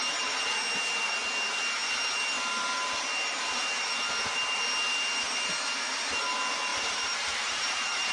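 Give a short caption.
iRobot Roomba 981 robot vacuum running, a steady whir of suction and brushes with a constant high-pitched motor whine, as it picks up scattered potting soil and pet hair from a tiled floor.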